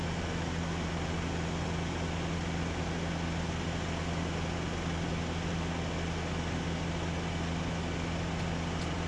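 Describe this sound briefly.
Steady, unvarying hum of the Nissan truck's engine running to drive the hydraulic pump of the Socage truck-mounted boom lift while the boom raises the basket.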